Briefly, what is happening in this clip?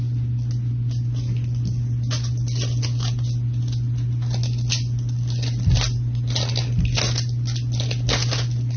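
Sheet of nail transfer foil crinkling and crackling in short irregular bursts as gloved fingers press and rub it down over cured gel dots to transfer the foil, over a steady low hum.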